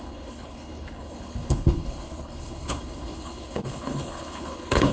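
Orzo and broth bubbling at a boil in a pot on the stove, under a few knocks of utensils and cookware. The loudest is a sharp clatter about five seconds in, as the pot's glass lid is handled to cover it.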